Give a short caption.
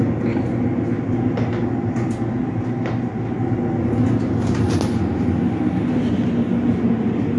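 A low steady hum with a few light clicks and knocks scattered through it.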